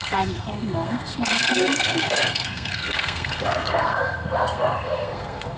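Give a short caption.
Chickens clucking in the yard.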